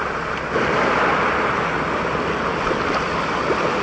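Small waves washing over the shallows at the shoreline, a steady rushing hiss, with some wind on the microphone.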